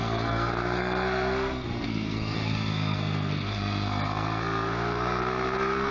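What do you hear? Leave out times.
Small motorcycle engine heard from on board, its pitch climbing under acceleration and falling off again, over and over, as the bike is ridden hard around a track.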